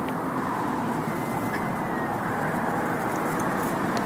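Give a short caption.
A flock of chickens clucking and murmuring at a low, even level, with no loud calls.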